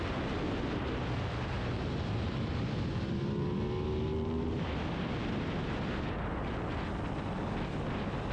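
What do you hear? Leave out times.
Aprilia RS660 parallel-twin engine pulling at speed, its pitch climbing several times as it revs up, under a steady heavy rush of wind on the bike-mounted microphone.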